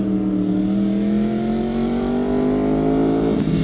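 Superbike racing motorcycle engine running loud at high revs during launch-start practice. Its pitch dips at first, climbs slowly for a few seconds, then falls away near the end.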